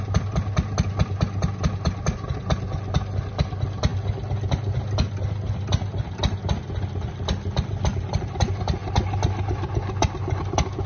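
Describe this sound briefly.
Lister D single-cylinder stationary engine running, with a steady rapid exhaust beat.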